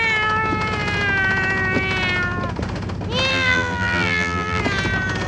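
A treadle sewing machine running with a fast, even low rattle, under two long, high tones that each hold and slowly fall in pitch; the second begins about three seconds in.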